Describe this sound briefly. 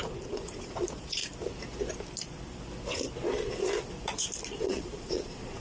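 A person chewing soft food eaten from a bowl with a metal spoon.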